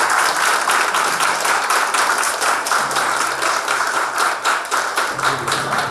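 Audience applauding: steady, dense clapping that thins and stops just before the end.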